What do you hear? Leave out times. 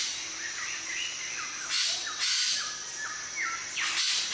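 Birds-of-paradise giving loud, harsh, crow-like calls.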